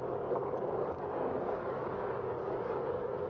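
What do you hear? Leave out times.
Steady rolling noise of a bicycle ride heard from a bike-mounted camera: wind on the microphone and tyres on pavement, with a steady hum and no distinct events.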